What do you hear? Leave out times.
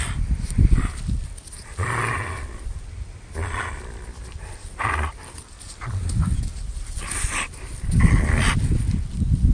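Borzoi carrying a stick in its mouth right at the microphone: irregular breathing and mouthing sounds, over low rumbling and knocking from the stick jostling the camera.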